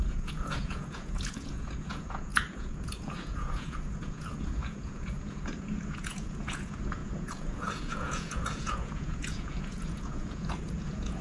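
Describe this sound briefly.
Close-miked chewing and biting of a man eating chicken kottu roti by hand, with frequent small mouth clicks throughout.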